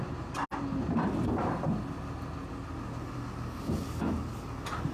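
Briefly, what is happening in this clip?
Tracked excavator's diesel engine running steadily while its steel tracks clank and knock on the trailer deck as it drives on.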